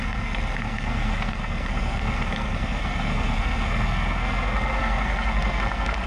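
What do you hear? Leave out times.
Alon A2 Aircoupe's Continental C90 four-cylinder air-cooled engine and propeller running steadily in flight, heard from inside the cabin.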